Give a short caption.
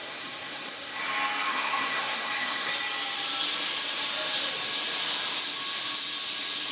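Flux-cored arc welding on carbon steel plate.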